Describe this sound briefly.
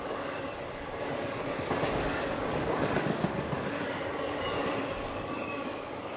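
Norfolk Southern intermodal freight train passing close.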